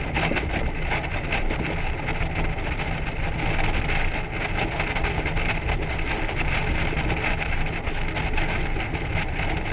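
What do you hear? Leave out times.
Honda Gold Wing motorcycle cruising, its engine running steadily under a constant rush of wind and tyre noise, heard from the trailer it is towing.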